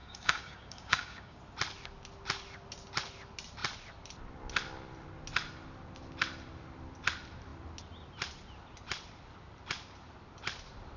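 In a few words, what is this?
airsoft rifle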